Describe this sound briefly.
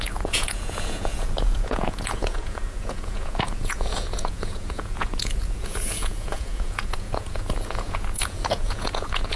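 Close-miked eating: a person biting into and chewing soft cream-filled sponge cakes, with many small irregular mouth clicks throughout.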